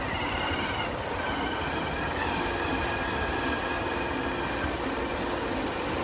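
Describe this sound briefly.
Road and vehicle noise: a steady rushing with engine rumble that cuts in suddenly a moment after a short silence.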